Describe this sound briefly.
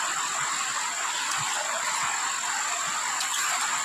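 Steady chorus of insects and frogs with a high, unbroken whine, and a few small sharp clicks of boiled-egg shells being cracked and peeled by hand.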